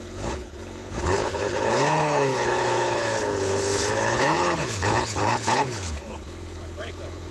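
Yamaha snowmobile engine revving: the pitch climbs and holds high for a few seconds, then several quick blips before it settles back to a steady idle. The sled does not move because its brake is still on.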